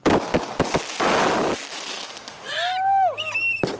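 Fireworks going off: a sudden run of loud, sharp bangs followed by about a second and a half of dense crackling. Near the end a child gives a few high, excited squeals.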